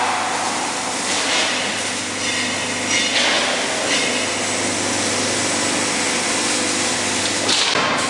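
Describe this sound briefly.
Robotic sheet-metal bending cell running.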